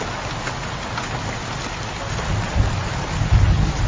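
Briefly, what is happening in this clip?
Steady light rain falling and pattering on surfaces.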